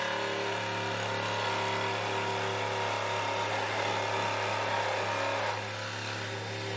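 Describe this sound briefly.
Reciprocating saw running steadily as its blade cuts through the sheet-steel floor pan of a Mazda Miata.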